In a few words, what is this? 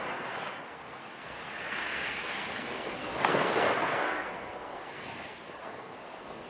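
sea waves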